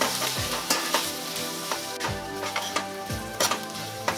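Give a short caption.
Dry bombil (Bombay duck) pieces frying in oil with onion and potato in a stainless steel pan, sizzling steadily, while a metal spoon stirs and scrapes the pan with frequent clicks.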